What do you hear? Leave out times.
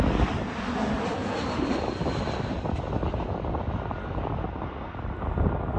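Twin-engine jet airliner on landing approach passing low overhead: a steady rushing engine noise, with a whine that bends in pitch as it goes by.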